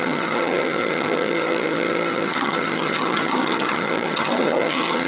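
Steady electrical hum from a television playing back an old videotape. In the second half, a scatter of faint short clicks sounds about every half second.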